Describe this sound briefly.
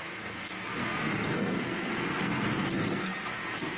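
Small passenger boat's engine running steadily.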